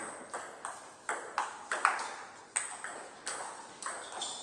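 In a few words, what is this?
table tennis ball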